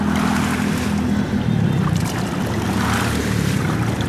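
A motor running steadily with a low drone, its pitch shifting slightly about one and a half seconds in.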